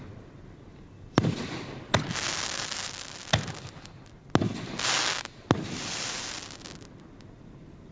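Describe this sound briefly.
Aerial fireworks display.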